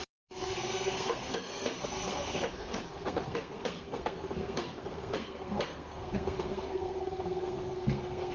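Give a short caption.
Irregular hammer blows on a wooden block held against the bent steel front frame and inner apron of a 2005 Toyota Prado, knocking the crash damage back into shape, over a steady machine hum.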